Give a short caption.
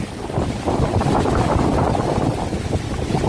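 Gusty wind buffeting the phone's microphone, with choppy surf washing onto a rocky shore beneath it, the wind of an approaching hurricane.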